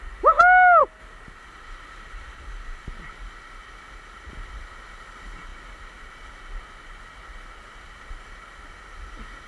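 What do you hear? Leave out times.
Waterfall water rushing and splashing over the rock and the rope-descending climber, a steady hiss throughout.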